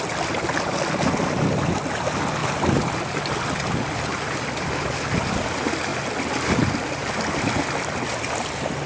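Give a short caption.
Water splashing and lapping, heard as a steady rushing hiss with small splashes.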